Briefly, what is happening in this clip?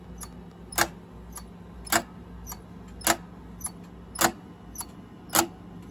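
3D-printed plastic spring detent escapement model ticking.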